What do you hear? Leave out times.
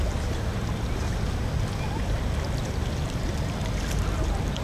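Steady low rumbling outdoor background noise with a few faint ticks.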